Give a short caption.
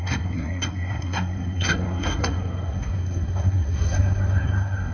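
Metal clicks and clanks, some with a short ring, as a trailer's hitch coupling head is worked and rattled against a car's tow ball, over a steady low hum. The coupling will not latch because the Australian-spec tow ball does not fit the European coupling.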